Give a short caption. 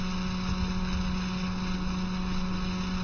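Steady electrical hum: a strong low drone with a row of fainter higher tones above it, over a low background rumble.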